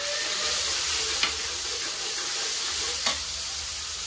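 Tamarind sauce sizzling in a large metal wok as a metal spatula stirs it, a steady frying hiss. The spatula clicks against the wok twice, about one and a half seconds in and again about three seconds in.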